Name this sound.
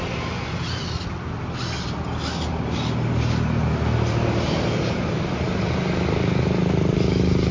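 traffic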